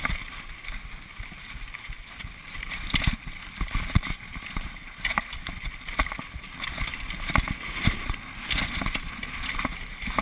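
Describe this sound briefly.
Onboard sound of an Xprezo Furax mountain bike descending a dirt trail at speed: a continuous rush of air and tyre noise with frequent irregular rattles and knocks from the chain, frame and suspension over the bumps.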